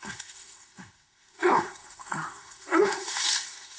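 Hunting dog barking at a hutia up in the trees: two loud barks about a second and a half apart, with fainter sounds from the dog between them.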